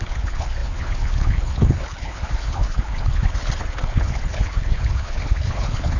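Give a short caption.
Shallow woodland stream running and trickling over stones in a steady wash of water. Uneven low rumbles come and go beneath it.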